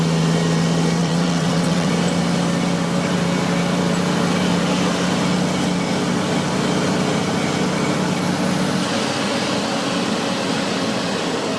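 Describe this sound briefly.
Cummins L10 diesel engine of an International truck running under load, heard from inside the cab while driving.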